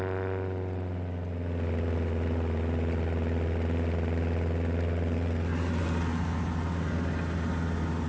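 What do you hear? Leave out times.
Thiokol 1404 Imp snowcat's engine running steadily under way.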